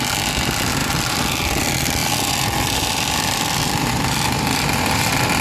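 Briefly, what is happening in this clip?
Engines of a group of small motorcycles, mini racing bikes and scooters running together as they ride along a road, heard from one of the moving bikes. The engines run steadily, and some engines rev up and down now and then.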